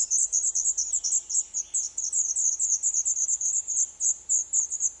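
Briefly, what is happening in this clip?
Black redstart nestlings begging for food.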